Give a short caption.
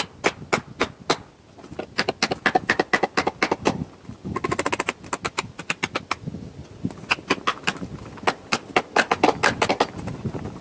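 Felling wedges being hammered into the back cut of a large tree.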